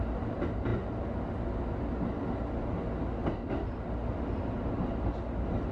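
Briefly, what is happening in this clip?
E231-series electric commuter train running along the line, heard from inside the front car: a steady rumble of wheels on rail with scattered clicks over rail joints.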